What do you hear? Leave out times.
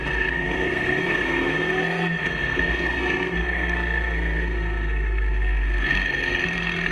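Motorcycle engine running on the move, its pitch rising and falling with the throttle through a run of curves, under a heavy low rumble of wind on the microphone.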